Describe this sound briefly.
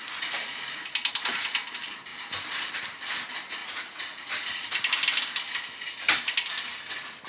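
Glass marbles rolling and clicking along the copper-wire tracks and spiral chutes of a mechanical marble 4-bit adder.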